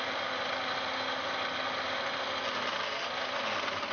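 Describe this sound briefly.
Wood lathe running steadily while a hand-held turning chisel scrapes and cuts against the spinning wooden sofa leg.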